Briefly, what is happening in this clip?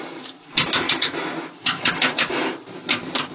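Small magnetic balls clicking and snapping together as rows of them are set into a flat sheet, in irregular runs of sharp metallic clicks.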